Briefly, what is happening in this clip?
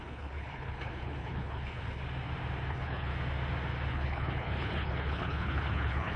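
DF200 diesel-electric locomotive hauling a freight train, its diesel engine drone and the train's rumble growing steadily louder as it approaches.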